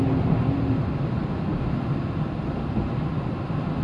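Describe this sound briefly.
Diesel railcar running on the line, heard from inside the passenger cabin: a steady engine drone over the rolling rumble of the wheels on the rails.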